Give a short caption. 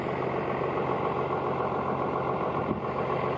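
1998 John Deere 6910 tractor's six-cylinder diesel engine idling steadily.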